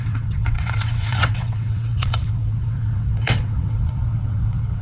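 Stickers and planner paper being handled by hand: faint rustling and light ticks, with one sharp click about three and a half seconds in.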